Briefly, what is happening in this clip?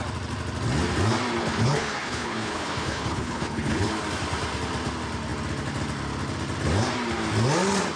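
1998 Polaris Indy XC 700 snowmobile's two-stroke triple engine running, with freshly cleaned carburetors and new spark plugs.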